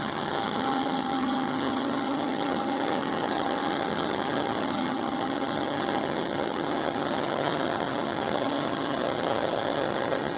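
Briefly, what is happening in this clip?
Electric remote-controlled demolition robots running, a steady hydraulic drone with whining tones that shift in pitch as the Brokk's arm, tracks and outriggers move.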